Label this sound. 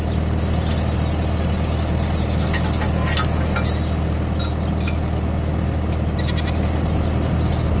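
goat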